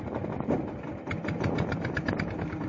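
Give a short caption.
A small river boat's engine running steadily with a fast, even putter.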